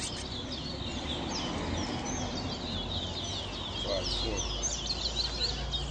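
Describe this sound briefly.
Caged towa-towa finches singing, a fast, unbroken stream of short, high chirping notes over a low background hum.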